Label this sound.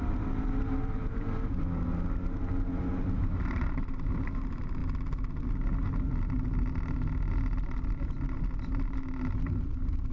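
car engine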